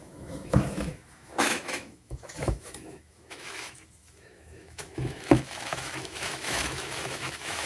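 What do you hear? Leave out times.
Brown paper produce bags rustling and crinkling, with scattered light knocks of vegetables being moved about.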